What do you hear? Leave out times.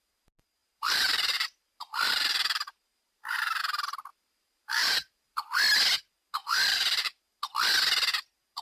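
Vulture calling.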